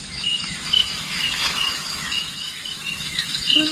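Crickets chirping at night: short high chirps repeating about twice a second. A brief low pitched sound comes just before the end.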